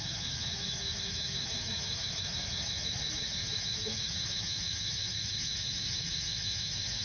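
Steady chorus of insects trilling high with a fast, even pulse, over a low steady rumble.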